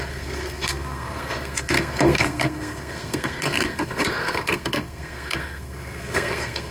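A run of irregular clicks and knocks, the loudest about two seconds in, over a faint low steady hum.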